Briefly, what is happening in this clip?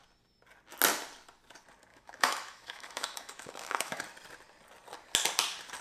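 Stiff plastic blister packaging around a crankbait being cut and pried apart by hand: irregular crinkling and crackling, broken by sharp snaps of the plastic, a few of them loud.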